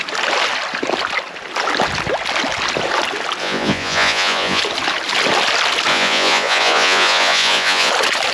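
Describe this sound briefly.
Small lake waves lapping and splashing on a rocky gravel shore: a continuous wash of small splashes that swells and eases.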